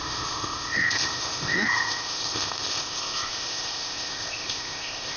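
Hens giving two short calls, rising in pitch, about a second and two seconds in, followed by a few light clicks and rustles. A steady high-pitched whine runs under it all.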